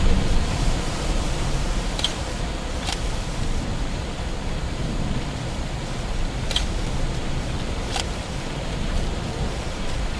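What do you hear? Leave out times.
Steady rushing storm noise with a low rumble underneath, and five sharp clicks scattered through it.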